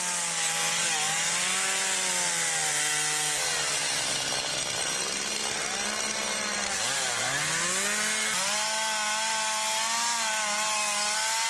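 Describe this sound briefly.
Two-stroke chainsaws carving wood. The engine pitch rises and falls as the saws bite into the log and ease off, and at times two saws are heard at different pitches.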